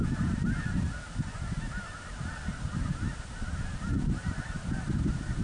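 A huge flock of geese calling overhead: a dense, continuous chorus of many overlapping honks. Under it runs a gusty low rumble of wind buffeting the microphone, which is the loudest part of the sound.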